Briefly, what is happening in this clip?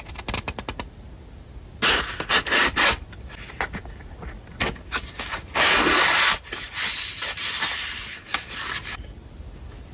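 Hands handling paper and cellophane-wrapped stationery packs, making irregular rustling, rubbing and crinkling with a few light knocks as items are set down.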